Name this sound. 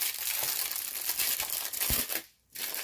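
plastic wrapping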